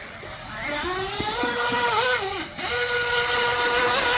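Radio-controlled speedboat running fast across the water, its motor whining. The whine rises about a second in, dips in pitch and cuts out briefly a little past the middle, then comes back steady as the boat speeds on.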